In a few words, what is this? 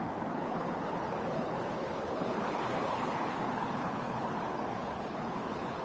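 traffic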